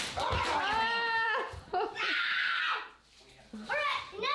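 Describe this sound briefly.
A young child shrieking and squealing in rough play.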